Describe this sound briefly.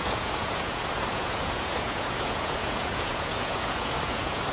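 Steady rain, an even hiss with occasional sharp drop ticks.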